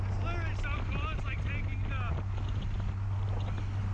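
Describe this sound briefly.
Steady wind noise and engine and road rumble inside the open cabin of a Mitsubishi 3000GT VR-4 driven with no windshield, no glass and no doors.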